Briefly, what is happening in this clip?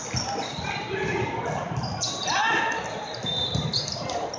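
A volleyball rally in a large echoing hall: the ball is struck with sharp slaps while players shout calls to each other.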